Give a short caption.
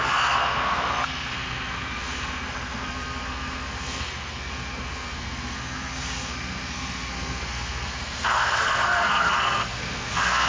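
Loram rail grinder's locomotive horn sounding the grade-crossing signal, two long blasts, a short one and a long one, over the steady low rumble of the approaching train's diesel engines.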